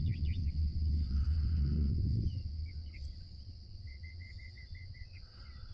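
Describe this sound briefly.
Insect chorus.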